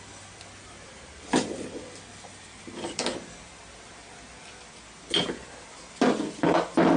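Steel lathe tailstock parts and hand tools being handled and set down on a workbench: a few separate metallic clunks, then a quicker, louder run of knocks about six seconds in.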